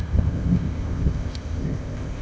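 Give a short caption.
Battery-powered 1/12-scale RC truck driving over dirt and concrete.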